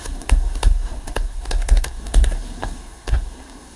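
Stylus tapping and clicking against a tablet screen while handwriting, an irregular run of small clicks several times a second.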